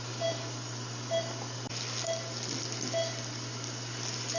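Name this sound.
patient monitor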